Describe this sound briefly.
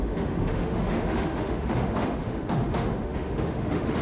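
R68A subway train pulling out of an underground station. A low rumble builds as it picks up speed.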